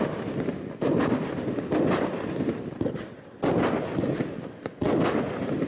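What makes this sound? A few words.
fireworks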